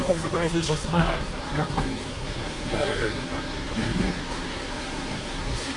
A walk through the city - A walk through the city The Hague (part 7)
13 January